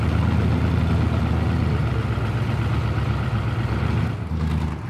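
Off-road desert race truck's engine idling loudly and steadily, with a brief change in its note a little after four seconds in.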